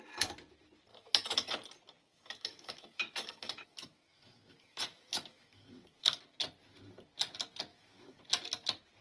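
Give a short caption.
Irregular clicks, knocks and clatter of a motorcycle rear shock absorber, its coil spring and a steel top plate being handled and fitted together on a bench-top spring compressor.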